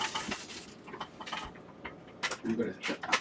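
Scattered light clicks and taps of a clear plastic compartment box of small connectors being handled on the bench.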